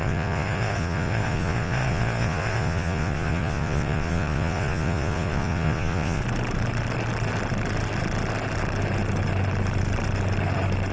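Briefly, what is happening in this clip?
Scooter engine running under a steady rushing hiss on the onboard microphone.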